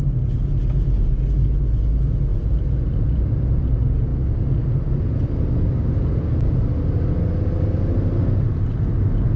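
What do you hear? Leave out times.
Volkswagen Fox with its 1.2-litre three-cylinder petrol engine under way, a steady low rumble of engine and road noise.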